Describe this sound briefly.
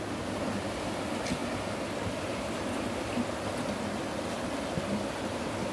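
Mountain valley stream rushing steadily.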